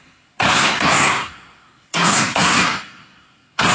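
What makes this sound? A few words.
punching bag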